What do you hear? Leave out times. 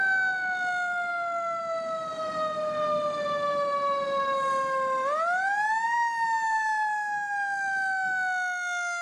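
Fire engine siren.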